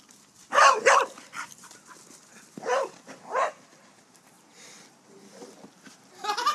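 Small dog giving high, excited yelps as it runs: two about half a second in, two more a few seconds later, and a wavering, drawn-out one near the end.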